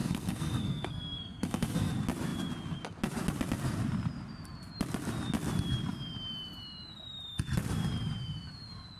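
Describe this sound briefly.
Fireworks display: shells bursting in quick succession with sharp bangs and crackle over a continuous low rumble.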